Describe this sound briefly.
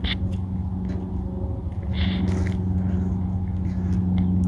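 A steady low hum, with a few faint short rustles and scrapes.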